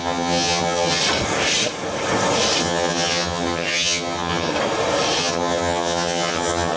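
Steam locomotive working, its exhaust chuffing in regular hissy beats a little more than once a second, over a steady hum.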